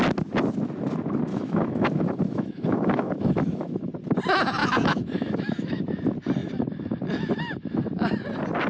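Wind buffeting a phone's microphone on an exposed hilltop: a loud, ragged rumble that carries on throughout.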